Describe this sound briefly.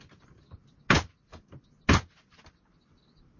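Staple gun driving staples into wood.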